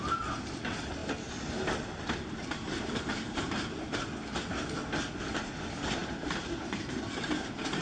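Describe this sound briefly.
Loaded pulpwood cars of a freight train rolling past: a steady rumble with the clickety-clack of wheels over rail joints.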